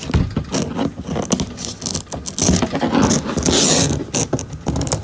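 AA batteries being handled and pressed into a plastic two-AA battery holder: scattered scrapes and clicks, with a few sharper knocks.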